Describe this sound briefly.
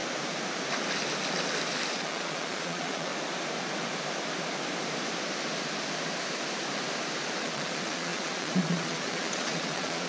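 River water rushing steadily over and below a small weir.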